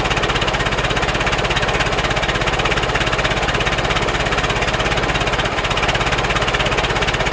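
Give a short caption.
Ford Model A four-cylinder engine running steadily as the car drives, with a rapid, even exhaust beat.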